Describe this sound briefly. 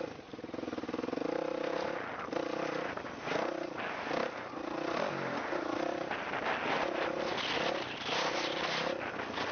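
Off-road motorcycle engine revving up and down as it is ridden hard over a rough dirt track, heard close up from the bike itself, with frequent knocks and rattles from the ground.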